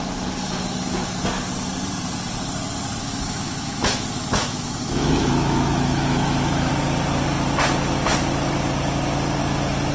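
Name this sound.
engine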